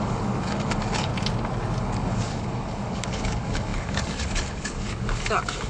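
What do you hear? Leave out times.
Steady low road and engine rumble heard from inside a car as it slows toward a toll booth, with scattered light clicks and rustles from handling inside the cabin.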